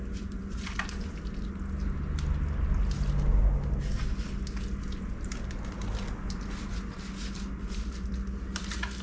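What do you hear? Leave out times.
Wet squishing and soft slapping as raw salmon egg skeins are flipped over by gloved hands in a metal pan of egg cure.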